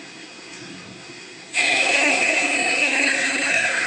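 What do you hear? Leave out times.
CNC wood turning lathe running, its spindle turning the wood against the cutter with a steady whine over the noise of cutting.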